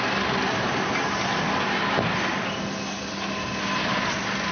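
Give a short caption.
Technical Park Apollo 2000 Egg Dance ride running: a steady machine hum.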